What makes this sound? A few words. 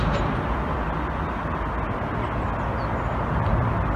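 locomotive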